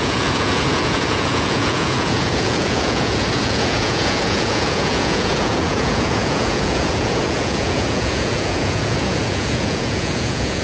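Mountain creek rushing over boulders as a whitewater cascade: a steady, even rush of water that eases slightly in the second half.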